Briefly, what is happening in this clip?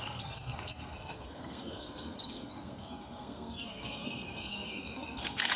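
Several songbirds singing and calling, with short chirps and trills, over a steady low background noise.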